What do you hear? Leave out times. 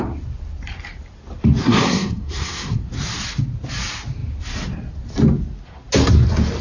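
Small objects knocked down onto a desk.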